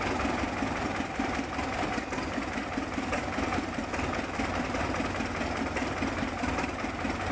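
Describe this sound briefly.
Vintage Caterpillar crawler tractor's engine idling, with a steady, rapid, even firing beat.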